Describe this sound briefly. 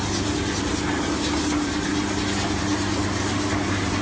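Engine and machinery of a self-propelled brick-moulding machine running steadily, with a constant low hum.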